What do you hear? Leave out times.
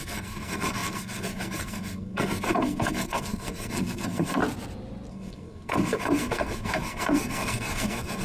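Scrubbing.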